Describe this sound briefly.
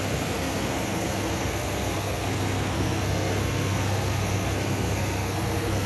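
Truck diesel engine running steadily with a low, even drone, powering the hydraulics of a Fassi F380 loader crane as its boom folds down into the stowed position.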